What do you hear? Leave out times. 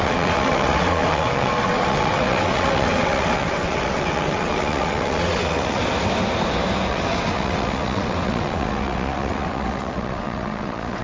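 JNR Class DE10 diesel-hydraulic locomotive moving slowly past on the near track. Its engine and transmission note climbs in pitch and grows loudest as it passes.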